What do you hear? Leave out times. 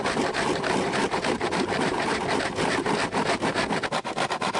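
Dried coconut half scraped against a hand coconut grater, in rapid, evenly repeated scraping strokes.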